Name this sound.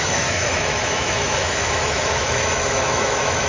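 oil burner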